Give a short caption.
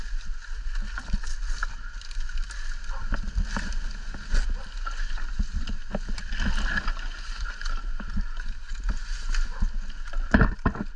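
Wind buffeting the microphone with a steady low rumble, over irregular crackling and scraping of dry palm-trunk husk and fronds as a climber works his way around the trunk.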